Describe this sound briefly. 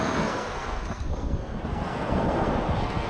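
Small surf washing up the beach, with wind buffeting the microphone in gusts.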